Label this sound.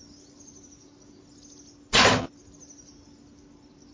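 bow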